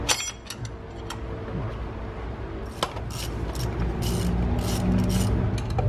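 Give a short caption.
Scattered metallic clicks and clinks of a 13 mm wrench working the engine's belt-tensioner bolt and the tensioner pulley being lifted off, over a steady low hum.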